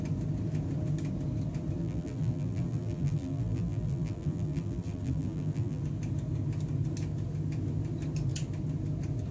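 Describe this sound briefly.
Steady low rumble inside the cab of a VL10 electric locomotive running along the line, with a few sharp clicks scattered through it.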